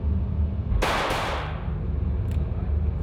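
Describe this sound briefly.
Gunshots echoing in an indoor shooting range.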